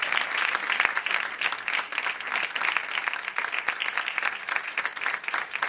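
Audience applauding: dense, steady clapping from many hands, welcoming a performer introduced by name.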